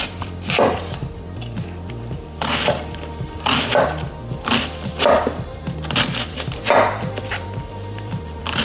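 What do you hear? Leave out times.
Chef's knife chopping an onion on a wooden cutting board.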